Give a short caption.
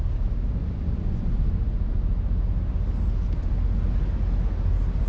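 Tour boat's engine running steadily at cruising speed, a continuous low rumble.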